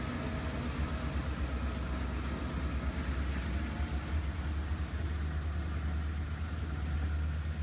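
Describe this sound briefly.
Freight train passing close by: the diesel locomotives' engines give a steady, loud low rumble, and the tank cars behind them roll by on the rails.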